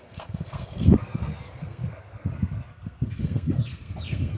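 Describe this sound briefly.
Irregular low rumbling on the microphone outdoors.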